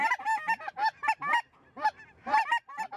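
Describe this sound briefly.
A dense chorus of snow geese calling, many birds yelping over one another almost without a break. A brief rush of noise comes first.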